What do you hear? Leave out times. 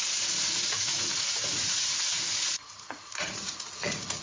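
Raw long-grain rice sizzling as it is stir-fried in a nonstick pan, with a wooden spatula scraping through the grains.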